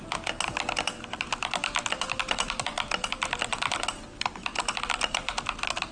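Fast typing on a Tecware Phantom Elite mechanical keyboard with linear red switches and factory foam, giving a thocky sound: a quick run of key clacks, with a brief pause a little past halfway.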